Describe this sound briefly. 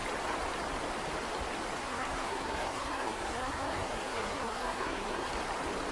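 A steady, even rushing noise, like running water, that does not change.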